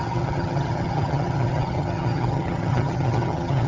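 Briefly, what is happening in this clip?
JCB 3DX backhoe loader's diesel engine running steadily, a deep steady drone that weakens briefly a few times.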